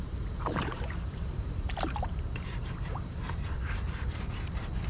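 Water splashing and lapping around a swimmer at a sailboat's hull, with two louder splashes about one and two seconds in, over a steady low rumble.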